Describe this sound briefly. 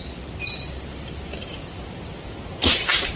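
A slingshot shot.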